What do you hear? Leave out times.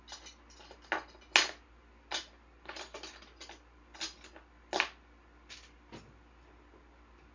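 Trading cards and plastic card sleeves being handled on a table.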